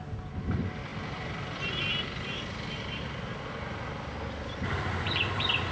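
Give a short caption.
Birds chirping in short bursts.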